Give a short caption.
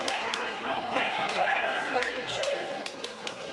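A handball bouncing and thudding on a sports-hall floor in a run of short, sharp knocks, alongside several people's voices calling and talking.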